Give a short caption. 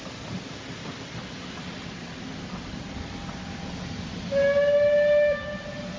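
Coaches rolling slowly past with a steady rumble and faint knocks of wheels over rail joints.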